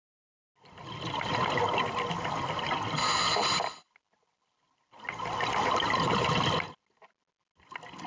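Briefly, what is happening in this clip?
Scuba diver breathing through a regulator underwater.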